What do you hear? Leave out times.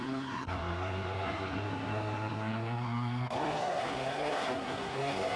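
Mud-bog trucks' engines revving hard, their pitch climbing and falling, in several cut-together stretches.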